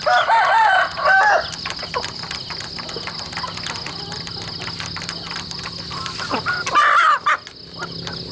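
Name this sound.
chickens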